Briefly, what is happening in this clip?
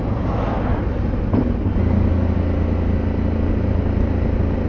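KTM 990 V-twin motorcycle engine running steadily under heavy wind rumble on the helmet-mounted camera.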